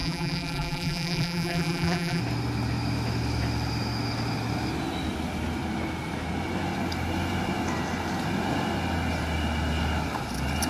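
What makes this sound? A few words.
truck engine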